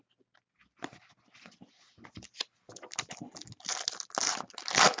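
Trading cards shuffled in the hand, then a foil trading-card pack torn open and crinkled, a run of crackles and rips that grows louder about three and a half seconds in.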